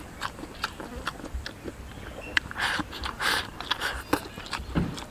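A person eating rice and stir-fried edamame with chopsticks: wet chewing and biting with many small clicks of chopsticks and mouth. Two short rushing sounds a little after the middle come as the food is shoveled from the bowl rim into the mouth.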